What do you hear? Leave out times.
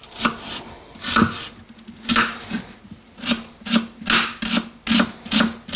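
Kitchen knife chopping an onion on a plastic cutting board.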